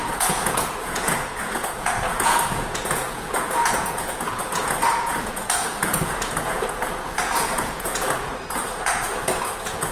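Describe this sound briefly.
Table tennis ball clicking over and over as a ball machine feeds backspin balls.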